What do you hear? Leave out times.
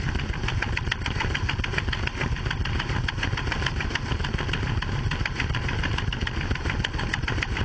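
Steady mechanical running of the harvest machine's engine and grain unloading auger, a fast even pulsing drone, as shelled corn is augered out of the spout into a grain trailer.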